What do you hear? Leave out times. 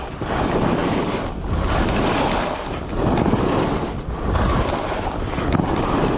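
Skis hissing through snow in a run of linked turns.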